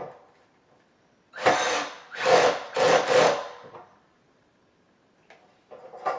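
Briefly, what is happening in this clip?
Cordless drill with a hex bit driving bolts into a metal bed-frame rail in short bursts.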